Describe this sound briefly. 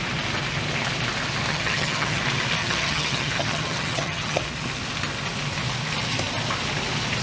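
Chicken pieces frying in hot oil in a wok: a steady, loud sizzle with scattered crackling pops.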